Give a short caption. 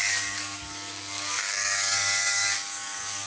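Corded electric hair clippers running with a steady buzz while cutting short hair.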